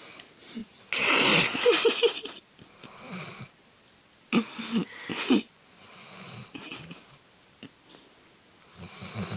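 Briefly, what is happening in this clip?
A dog deeply asleep and snoring, worn out after agility.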